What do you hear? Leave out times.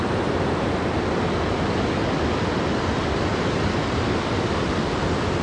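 Mountain creek water rushing steadily, a constant even hiss.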